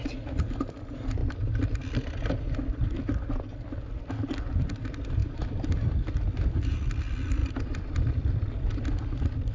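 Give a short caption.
Cyclocross bike ridden hard over rough ground: irregular rattling and clicking from the bike, over a steady low rumble of wind on the camera microphone.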